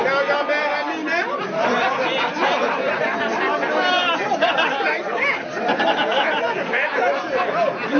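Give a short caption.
Crowd of many voices talking and calling out over each other, an audience reacting to a battle-rap punchline.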